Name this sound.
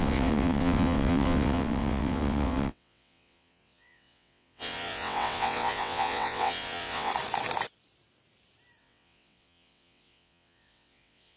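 cement pouring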